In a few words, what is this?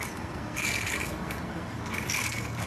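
lemon juicer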